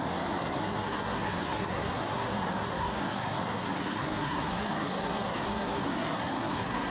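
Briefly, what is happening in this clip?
Powered parachute engine running steadily in flight, heard close up from the seat.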